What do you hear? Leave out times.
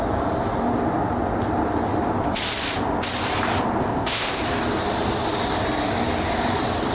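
Gravity-feed automotive paint spray gun spraying a coat of paint onto a car fender.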